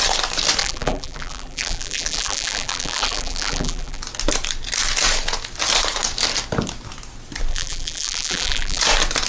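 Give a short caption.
Foil trading-card pack wrappers torn open and crinkled by hand, in a long run of short crackling rustles with brief pauses between them.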